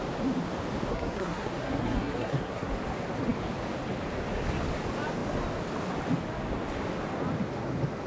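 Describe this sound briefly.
Whitewater rapids rushing and splashing around an inflatable raft, with wind buffeting the microphone.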